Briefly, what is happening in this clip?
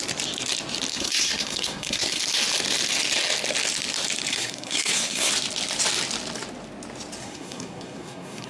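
Foil wrapper of a 1996-97 Topps basketball card pack being torn open and crinkled by hand.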